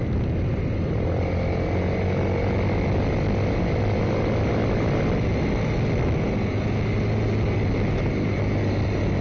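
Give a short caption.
Sport motorcycle engine running hard at track speed, heard from a camera on the bike with heavy wind rush over the microphone.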